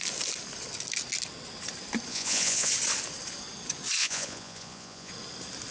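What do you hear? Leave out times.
Bamboo shoot husks being torn and stripped by hand: irregular bursts of ripping and crinkling with short pauses between.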